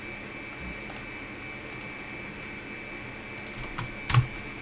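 Scattered computer mouse clicks and keyboard keystrokes, a few light taps spread out and a short cluster near the end, with one louder click and thump about four seconds in. A faint steady high-pitched whine sits underneath.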